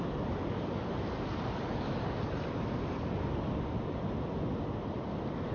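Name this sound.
surf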